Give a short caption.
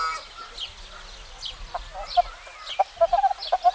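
A flock of chickens clucking with scattered short calls.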